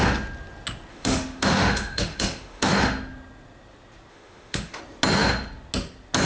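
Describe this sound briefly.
Hammer blows on a metal punch held against a fishing feeder: sharp knocks with a short metallic ring, coming in three bursts.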